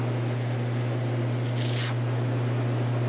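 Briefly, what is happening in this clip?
Pneumatic random orbital sander running on a guitar neck during finish sanding, over a constant low hum.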